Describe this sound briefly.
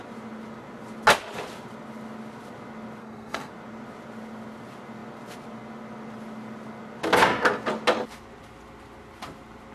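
Plastic bread crates being handled.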